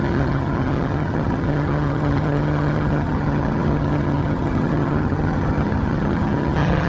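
Side-by-side UTV engine running at a steady pace on a dirt trail, a steady engine drone. Near the end the sound steps up suddenly louder.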